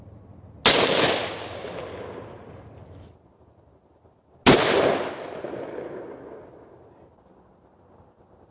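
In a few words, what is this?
revolver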